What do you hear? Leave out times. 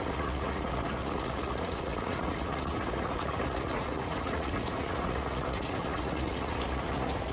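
Panela syrup with whole fruit boiling hard in a stainless steel pot: a steady, dense bubbling and popping as the panela dissolves.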